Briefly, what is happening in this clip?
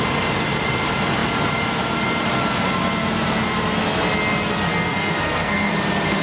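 John Deere rubber-tracked dozer's diesel engine running steadily under load as it pushes gravel with its blade.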